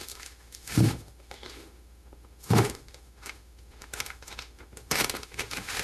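A clear plastic bag of paperwork being handled and pulled open, crinkling, louder again near the end. Two dull thumps sound about one and two and a half seconds in.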